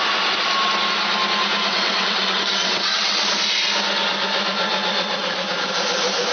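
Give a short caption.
Norfolk Southern diesel locomotives passing close by at the head of a freight train: engines running with a low hum and wheels rolling on the rails. A thin squealing tone slides slowly down in pitch, and a few short loud bursts of noise break through.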